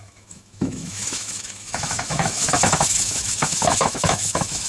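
A paper towel rubbing oil around a nonstick frying pan: a run of short scrubbing strokes that starts about a second in and grows louder.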